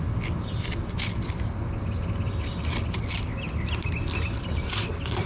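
A fillet knife cutting along the backbone of a redfish (red drum), giving a run of crunching and scraping clicks as the blade passes over bone and the tough scaled skin. The clicks come thickest and sharpest in the second half.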